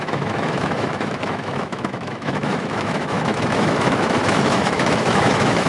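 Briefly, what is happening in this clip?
Heavy rain pouring down, a dense steady patter of drops.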